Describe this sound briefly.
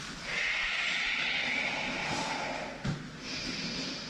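A woman's slow, deep breathing, faint: about three long airy breaths in and out.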